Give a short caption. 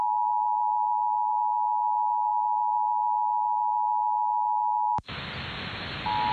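Emergency Alert System signalling.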